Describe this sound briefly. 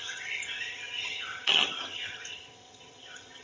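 Thick custard sharbat poured over ice into a drinking glass: a soft, fading splashing pour.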